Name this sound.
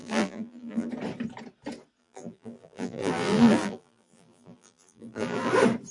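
zipper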